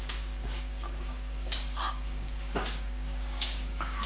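Mouth sounds of chewing a mouthful of whole small octopuses: a handful of short, soft wet clicks spread irregularly over a steady low hum.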